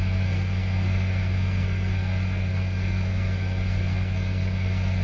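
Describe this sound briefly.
Light aircraft engine running steadily in flight, heard from on board.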